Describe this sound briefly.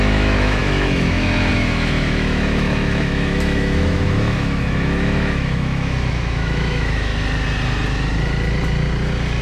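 Honda CRF250L Rally's single-cylinder four-stroke engine running as the bike is ridden, revs rising and falling with the throttle.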